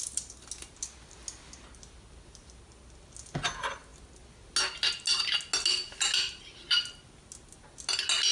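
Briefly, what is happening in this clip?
A metal spoon scraping and clinking inside a glass jar of pasta sauce as the sauce is spooned out, in quick clusters of sharp clinks that ring briefly.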